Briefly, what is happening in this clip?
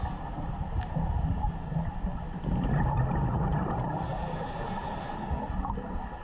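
Scuba diver breathing through a regulator, heard underwater through a GoPro housing.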